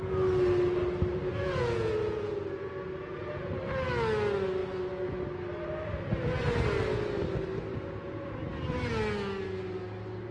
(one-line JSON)
{"title": "Brands Hatch GP Circuit, West Kingsdown, Longfield, UK - world superbikes 2004 ... supersport practice ...", "date": "2004-07-31 10:00:00", "description": "world superbikes 2004 ... supersport 600 practice ... one point stereo mic to minidisk ... time approx ...", "latitude": "51.35", "longitude": "0.26", "altitude": "151", "timezone": "Europe/London"}